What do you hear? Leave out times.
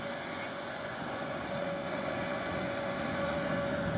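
Farm tractor's diesel engine running steadily under load as it tows a sack-laden trailer through a flooded paddy, with the tyres churning through water and mud.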